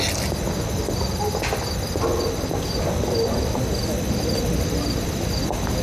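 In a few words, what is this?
cricket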